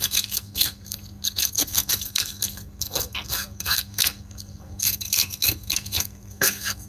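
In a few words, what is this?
fish scaling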